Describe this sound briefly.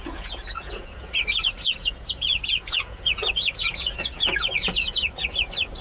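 Young mixed-breed chickens (Australorp, Polish, Rhode Island Red) peeping throughout in rapid, high-pitched chirps, many birds at once, with an occasional soft knock.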